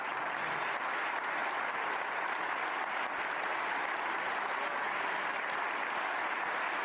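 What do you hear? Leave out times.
A large crowd of hundreds applauding.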